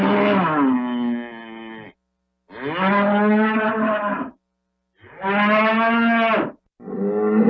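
A bovine animal mooing: three long, drawn-out moos of about two seconds each with short pauses between them, and another call beginning near the end.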